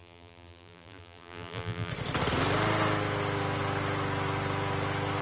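Troy-Bilt walk-behind mower's 160cc Honda engine pull-started for the first time, with auto choke. About one and a half seconds in, the recoil starter cranks it briefly; the engine catches on that pull, climbs quickly in pitch and settles into a steady run.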